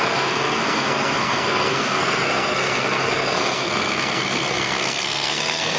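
Ford super stock pulling tractor's turbocharged diesel engine running hard and steady under full load, dragging a weight-transfer sled.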